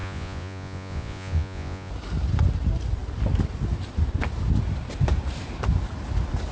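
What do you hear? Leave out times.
Wind buffeting the phone microphone outdoors: an irregular low rumble that rises and falls, with a few faint clicks.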